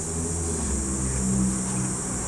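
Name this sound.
human voice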